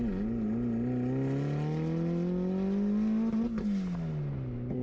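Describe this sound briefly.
Audi A4's swapped 2.5-litre 07K five-cylinder engine heard from inside the cabin, accelerating through the gears.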